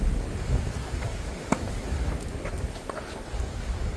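Strong wind buffeting the microphone as a steady low rumble, with a few sharp taps of a tennis ball on the hard court and on racket strings during a serve and the start of the rally. The loudest tap comes a little under two seconds in.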